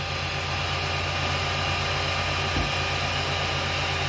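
Creality Ender 6 3D printer running a print: a steady whir from its cooling fans and stepper motors as the print head moves, with one faint low bump near three seconds in.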